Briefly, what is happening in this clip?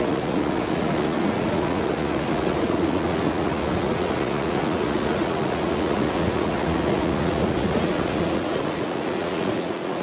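Steady noise of a passenger boat under way on a river: its engine running with a constant hum, mixed with water rushing past the hull.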